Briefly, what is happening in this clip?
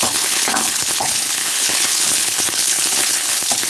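Sliced onions and garlic sizzling in hot oil in a pan, stirred.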